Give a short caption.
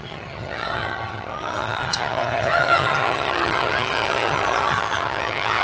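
Sounds of a volleyball rally on an indoor hardwood court: dull thuds of ball contacts and many short squeals of sneakers on the floor.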